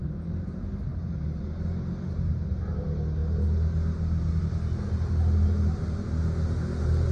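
An engine running, its low hum getting steadily louder.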